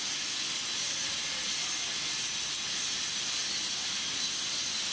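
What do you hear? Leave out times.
MIG welding arc hissing steadily.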